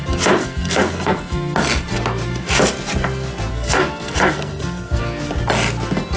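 Kitchen knife cutting peeled raw potatoes into chunks on a wooden cutting board: sharp, uneven knocks of the blade through the potato onto the board, roughly one or two a second.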